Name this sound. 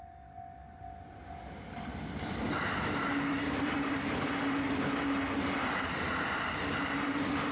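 train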